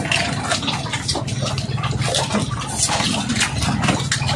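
People eating boiled shrimp and crab with bare hands: shells cracking, chewing and lip-smacking, heard as many small irregular clicks and smacks, over a low steady hum.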